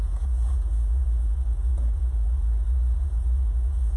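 Steady low electrical hum on the recording, with a faint pulsing buzz just above it, and a few faint rustles near the start and about two seconds in.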